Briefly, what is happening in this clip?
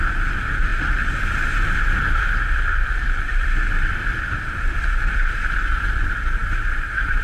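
Steady running noise of a car driving on a snow-packed road, picked up by a camera on its bonnet: wind and rolling rumble with a constant hiss-like band.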